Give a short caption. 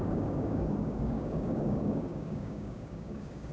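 Close thunder.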